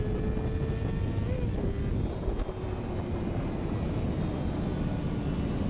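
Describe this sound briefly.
Sport motorcycle engine running under way.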